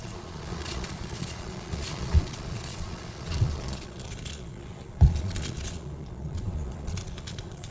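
Knife cutting slices of ripe peach off the pit: faint, scratchy cutting and tearing of soft fruit flesh, with three low thumps, the loudest about five seconds in.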